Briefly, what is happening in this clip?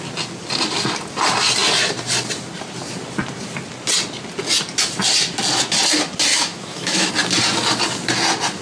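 Young kittens scrabbling and rustling in a blanket-lined cardboard box, claws scratching on cardboard and fabric.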